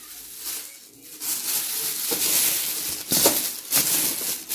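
Plastic bag rustling and crinkling as things are packed into it, starting about one and a half seconds in, with several sharper crackles.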